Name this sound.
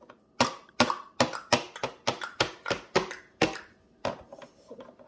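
hoofbeat imitation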